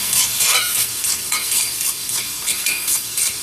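Potatoes and peppers sizzling in a hot wok as a metal spatula stirs and tosses them: a steady sizzle with sharp scrapes and clinks of metal on the wok about every half second, some ringing briefly. The soy sauce and Shaoxing wine are cooking down and caramelizing on the potatoes.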